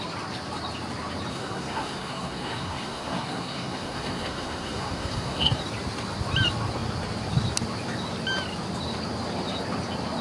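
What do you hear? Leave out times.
Short, high chirping calls, about nine in all, each a quick rise and fall, scattered over a steady high-pitched insect drone.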